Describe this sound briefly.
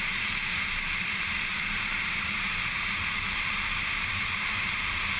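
Steady loud rush of wind and road noise from a Corvette Z06 at track speed.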